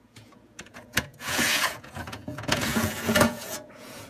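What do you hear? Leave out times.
Dell PowerEdge M610 blade system board being lifted and slid out of the blade's chassis tray: a click.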